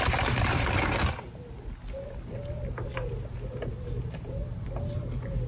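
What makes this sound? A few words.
shredded cheese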